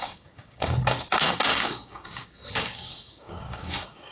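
Paper being handled: rustling and crinkling with light irregular taps and clicks against a glass tabletop, loudest a little over a second in.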